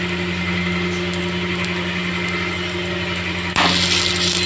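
A steady low hum throughout, with one sharp tap about three and a half seconds in and light handling noises after it as a second sweet poli is laid by hand on the hot iron tawa.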